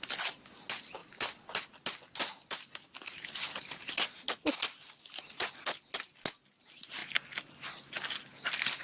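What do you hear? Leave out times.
Fibrous leaf sheaths of a felled coconut palm's crown being torn and snapped apart by hand to reach the heart of palm: a long run of sharp snaps and cracks.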